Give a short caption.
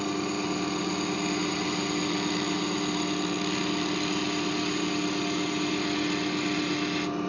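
Record Power wood lathe running with a steady motor hum while a gouge cuts a spinning hardwood blank, roughing it round.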